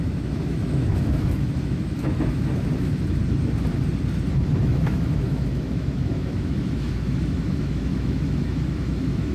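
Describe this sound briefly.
Inside a Taiwan Railways EMU900 electric multiple unit under way: a steady low rumble of wheels on rail and running gear.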